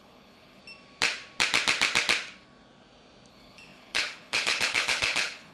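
Electric chiropractic adjusting gun firing against the lower spine: a sharp click, then a rapid run of about seven clicks, about eight a second. The same pattern comes twice, about three seconds apart.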